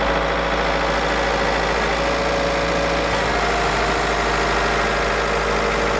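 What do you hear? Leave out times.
Tadano Super Z250 truck-mounted crane working: the truck's engine runs steadily, driving the crane's hydraulics while the telescopic boom retracts and raises.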